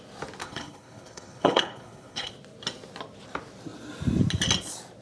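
Wooden rolling pin rolling out pizza dough on a wooden board: scattered sharp clicks and knocks as the pin shifts on the board, with a brief low rumble about four seconds in.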